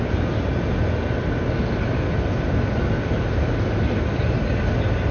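A steady low mechanical rumble with a faint, thin whine held at one pitch. It runs without a break.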